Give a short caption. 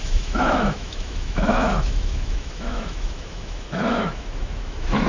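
Kangaroo calls.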